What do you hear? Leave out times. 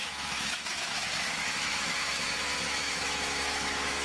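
The 50 cc two-stroke engine of a small mini motocross bike running with a high, buzzing note, its pitch dipping briefly and recovering several times.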